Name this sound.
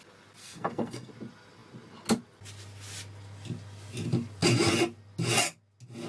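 metal file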